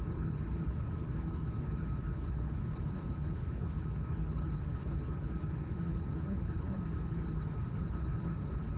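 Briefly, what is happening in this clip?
Steady cabin noise of an Airbus A220-100 airliner: its Pratt & Whitney PW1500G geared turbofans and airflow make a deep, even rumble with a thin steady high tone on top.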